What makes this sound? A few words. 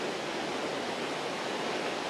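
ocean surf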